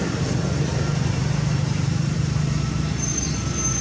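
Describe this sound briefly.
A steady low engine hum.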